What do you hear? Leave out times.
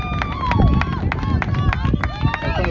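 Spectators and teammates cheering and calling out after a base hit, several voices overlapping, with scattered hand claps.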